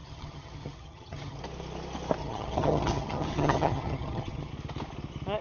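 Dirt bike engine running at low revs, then revving harder and louder from about halfway in as the bike rides over a rocky trail. Several sharp knocks come during the louder stretch.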